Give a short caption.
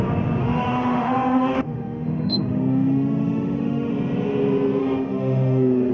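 Mazda FD3S RX-7's twin-rotor rotary engine on a hard lap, its pitch climbing under acceleration and dropping under braking, over and over.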